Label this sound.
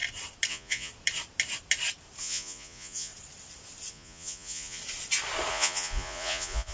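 palette knife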